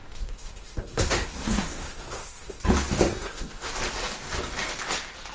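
Cardboard and plastic packaging rustling, with small bagged parts knocking about, as sewing-machine accessories are handled in their box. A thump and a brief whine-like sound come about three seconds in.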